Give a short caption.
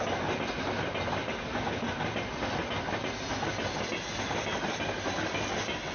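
Freight train of open gondola wagons rolling past at speed: a steady rumble with the continuous clatter of wheels over the rail joints.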